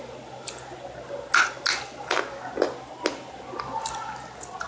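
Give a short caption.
A person chewing a small bite of food close to the microphone, with quiet mouth noises and sharp crunches.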